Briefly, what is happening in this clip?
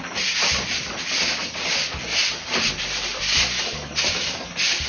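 Broom sweeping a slatted wooden floor in quick repeated strokes, a continuous scratchy rasp of bristles on boards.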